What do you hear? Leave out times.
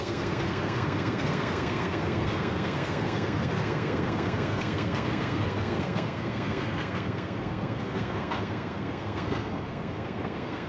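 A long rake of grain hopper wagons rolling past at speed, with the steel wheels clicking over the rail joints.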